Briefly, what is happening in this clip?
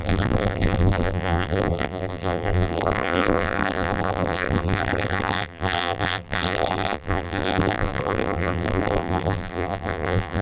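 Wind buffeting a boat-mounted camera's microphone, with an orange flag flapping and fluttering close by: a loud, irregular crackling rush with no steady tone.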